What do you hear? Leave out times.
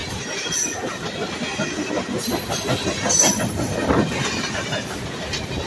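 A freight train's cars (covered hoppers, tank cars and open hoppers) rolling past close by: a steady rumble of steel wheels on the rails with repeated clicks over the joints.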